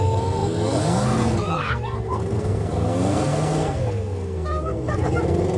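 Snowmobile engine running under way, its pitch rising and falling twice as the throttle is opened and eased, over a steady low rumble.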